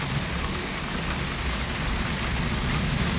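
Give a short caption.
Rain and a car driving through floodwater, heard from inside the cabin: a steady low rumble under the hiss of rain and water.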